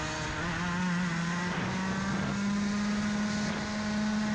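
Rotax Max 125cc two-stroke kart engine heard from the driver's seat, its pitch climbing steadily under acceleration, then falling away near the end as the throttle is lifted.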